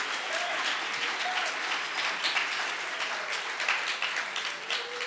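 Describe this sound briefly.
Audience applauding, the clapping fading gradually and thinning out, with a few faint voices mixed in.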